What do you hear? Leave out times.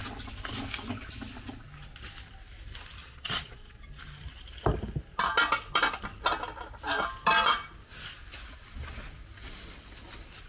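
Liquid sloshing and splashing while juice is made.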